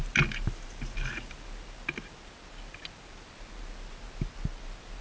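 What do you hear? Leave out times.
Scattered clicks and knocks of handling noise as a climber moves among tree branches close to a head-mounted camera.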